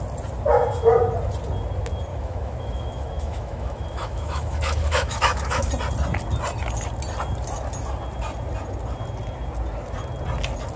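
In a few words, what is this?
dog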